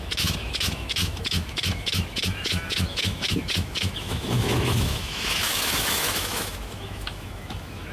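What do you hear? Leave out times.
Male Cabot's tragopan in courtship display.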